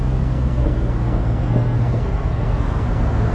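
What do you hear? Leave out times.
Large truck engine idling steadily, a low even hum.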